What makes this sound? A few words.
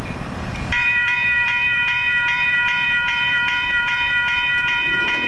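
crossing bell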